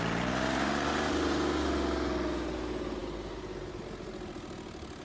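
Tractor diesel engine revving up in second gear while pulling: its pitch rises over the first second and a half, holds, then eases off a little.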